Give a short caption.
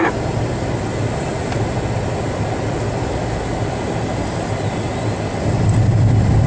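Steady engine and road noise heard inside a moving vehicle's cabin.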